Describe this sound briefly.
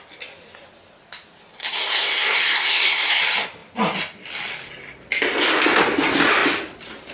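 Kittens playing.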